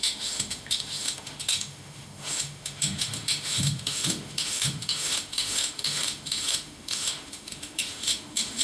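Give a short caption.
Hand vegetable peeler scraping the skin off a raw potato in quick repeated strokes, each a short rasp of the blade over the potato.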